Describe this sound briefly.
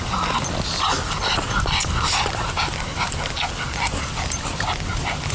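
A dog on a walk whimpering and panting, over footsteps and scuffing ticks on a gravel path.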